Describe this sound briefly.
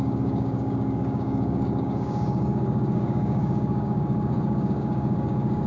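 Underfloor diesel engine of a Class 158 diesel multiple unit running steadily while the train is under way, heard from inside the passenger saloon.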